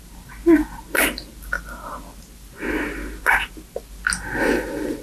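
Close-miked kisses: several sharp, wet lip smacks with soft breaths between them.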